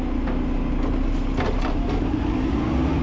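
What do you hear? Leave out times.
Side-load garbage truck running with a steady drone.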